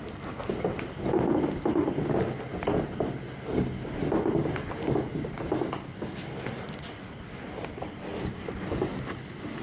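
Whiteboard eraser rubbed back and forth across a whiteboard, wiping off marker writing, in a run of quick, uneven strokes that are busiest in the first half.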